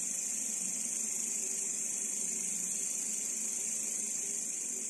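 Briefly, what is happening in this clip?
Grasshoppers (belalang) calling in a continuous high-pitched buzz.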